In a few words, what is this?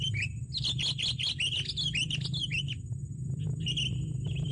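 bulbul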